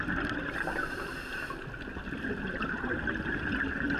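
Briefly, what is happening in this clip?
Scuba regulator breathing heard underwater.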